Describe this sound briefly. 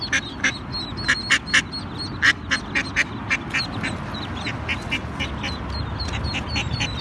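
Ducklings peeping high and nonstop from inside a storm drain.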